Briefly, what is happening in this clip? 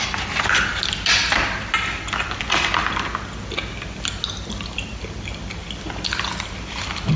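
A person chewing gummy candy sushi, chewy gummy fish and marshmallow.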